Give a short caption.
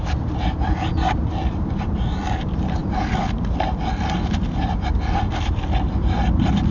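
Thin wooden stick drawn again and again along the edge of an Agawa ADK26 hatchet blade fixed in a log, shaving off fine feather-stick curls: a run of short scraping strokes.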